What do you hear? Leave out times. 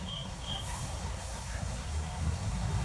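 Articulated diesel bus's engine and transmission heard from inside the cabin.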